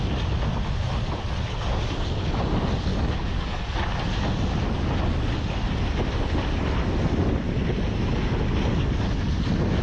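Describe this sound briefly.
Steady wind buffeting the camera microphone, over the rush and splash of water along a Mistral One Design windsurf board's hull as it sails through gusty, choppy water.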